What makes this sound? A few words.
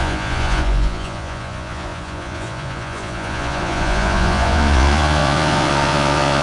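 dump truck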